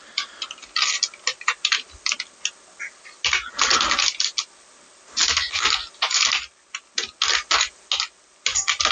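Typing on a computer keyboard: irregular runs of keystrokes with short pauses between them, the densest runs a few seconds in.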